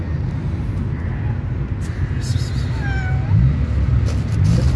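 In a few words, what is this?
cat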